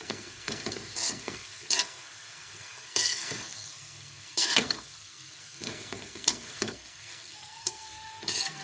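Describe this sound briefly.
A spoon stirring thick carrot halwa with soaked nuts in a metal pot, scraping and clinking against the pot at irregular intervals over a faint sizzle.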